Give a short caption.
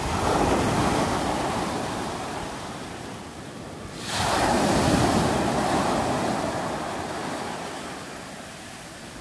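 Small sea waves breaking and washing up a sand-and-pebble beach, heard as a steady surf that swells and fades.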